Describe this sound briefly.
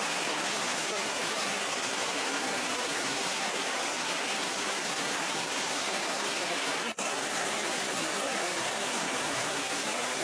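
Loud rushing of a brook in flood, its whitewater rapids churning.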